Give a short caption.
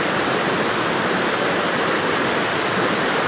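Shallow river running low over rocks: a steady rush of water.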